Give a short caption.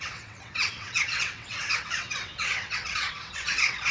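A flock of jackdaws calling without pause.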